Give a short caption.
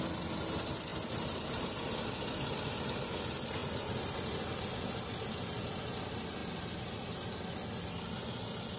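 Yanmar crawler rice combine harvester running steadily while cutting rice, its diesel engine and threshing machinery giving a continuous mechanical drone.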